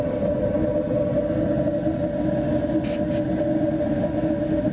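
Steady roar and hum of the flame burner sending hot exhaust through a stainless steel pipe. About three seconds in, a hand spray bottle gives a handful of quick hissing squirts of water onto the hot pipe.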